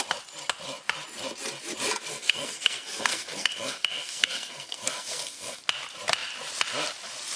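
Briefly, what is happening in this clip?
Hand saw cutting through a wooden log for firewood, in a steady run of even back-and-forth rasping strokes.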